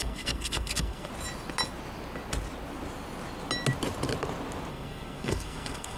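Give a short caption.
Metal putty knife scraping and prying at old roof sealant around an RV roof vent's metal flange: a long run of small scrapes and sharp clicks.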